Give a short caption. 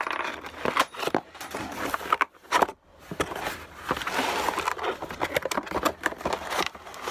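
Cardboard box flaps and plastic packaging bags rustling and crinkling as a boxed power tool is unpacked by hand, on and off with a few short pauses.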